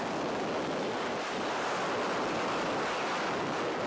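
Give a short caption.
Loud freefall wind rushing over a skydiving camera's microphone.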